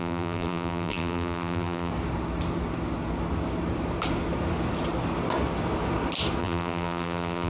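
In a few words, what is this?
crab shell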